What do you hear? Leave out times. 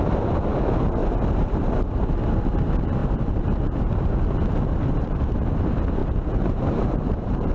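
Steady, loud wind buffeting on a camera's built-in microphone with no external mic. It drowns out a Suzuki DR650 single-cylinder dual-sport motorcycle engine running underneath at highway speed.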